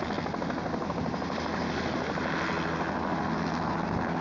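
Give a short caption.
Light helicopter lifting off and flying away.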